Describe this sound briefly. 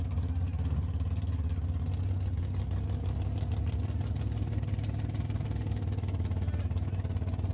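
Drag race cars' engines rumbling steadily at the line.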